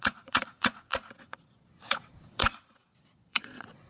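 Hammer tapping on a steel bearing and race driver, metal on metal, to drive a new front axle knuckle seal evenly into a Kubota L3830's axle. It goes as a run of quick light taps about three a second, then three slower, harder strikes spaced out.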